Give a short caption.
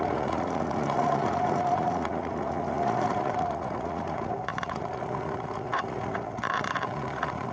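ATV engine running under way, its pitch rising and falling with the throttle.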